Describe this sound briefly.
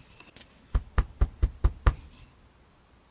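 Small scissors snipping the wool of a needle-felted cat head in short clusters of quick cuts, followed later by two quick runs of rapid, even taps.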